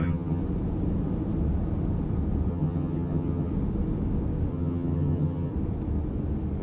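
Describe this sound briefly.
Steady low rumble of a moving vehicle's road and engine noise.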